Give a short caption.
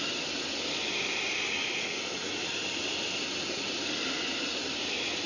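Vacuum cleaner running with a steady rushing noise.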